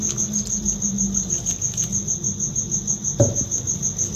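A cricket chirping steadily in the background, a high-pitched tone pulsing about eight or nine times a second. A single knock sounds about three and a half seconds in.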